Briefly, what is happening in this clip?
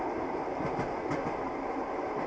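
Train rolling steadily along the rails: an even running noise with frequent, irregular clicks and knocks from the wheels and track.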